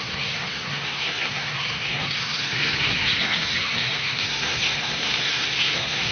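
Torrential rain falling on a paved courtyard: a steady hiss of rain with fine drop patter, a little louder from about halfway. It cuts off suddenly near the end.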